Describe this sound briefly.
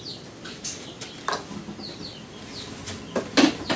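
Scattered knocks and clacks of PVC pipe fittings being handled, over faint bird chirping.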